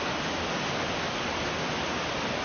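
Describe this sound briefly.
Small waterfall pouring into a rock pool: a steady rushing of falling water.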